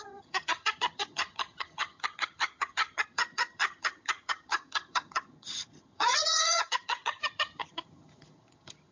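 Moluccan cockatoo calling: a rapid string of short, clipped calls, about five a second, broken by one loud drawn-out call about two-thirds of the way through, then a few more short calls.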